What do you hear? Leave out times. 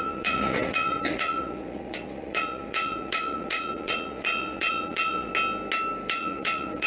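Hand hammer striking a hot iron bar on an anvil, drawing it out for a fire poker.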